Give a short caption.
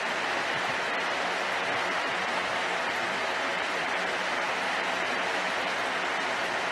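Steady trickling hiss of water from an aquarium filter, with a low steady hum underneath.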